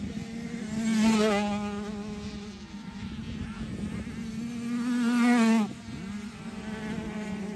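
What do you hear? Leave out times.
Motocross bike engine running hard, revving up and down again and again as the throttle opens and closes.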